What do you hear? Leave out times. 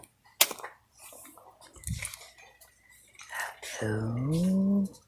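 Plastic-wrapped merchandise rustling and crinkling in short, irregular bursts as it is handled.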